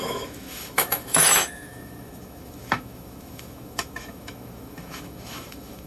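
A knife and fork clinking and scraping against a metal baking tray as a meatloaf is sliced. The loudest is a short clatter about a second in, followed by a few light clicks.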